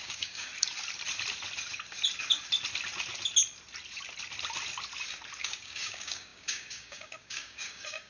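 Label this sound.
bird bathing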